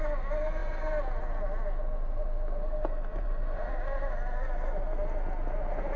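The brushless motor and drivetrain of a Furitek Fury Wagon 1/18-scale RC crawler, a buzzing whine whose pitch wavers up and down with the throttle as the truck crawls.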